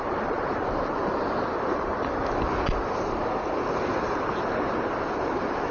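Steady outdoor wind and river noise, with a sharp click just after two and a half seconds in and a fainter one just before it, from hands handling the tenkara rod and its line holder.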